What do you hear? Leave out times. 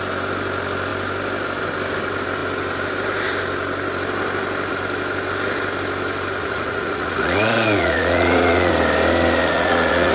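Honda CBR1000RR Fireblade's inline-four engine idling steadily while the bike is stopped.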